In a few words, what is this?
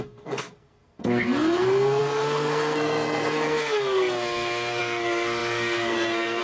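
jigsaw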